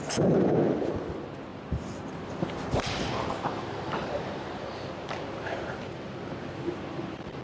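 Golf iron striking a ball off a hitting mat about two and a half seconds in: a sharp crack with a short hiss after it, then a few fainter knocks. A brief louder sound about half a second in comes before the strike.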